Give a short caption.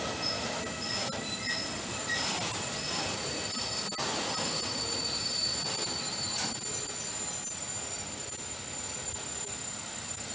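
Intermodal freight train's container wagons rolling past on the rails, with several steady high-pitched wheel squeals and short chirps over the rumble of the wheels.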